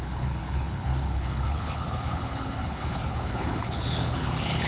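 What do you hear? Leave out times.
Small diesel engine of a tracked rice-hauling tractor running under load as the crawler climbs a bank, with a few metallic clanks.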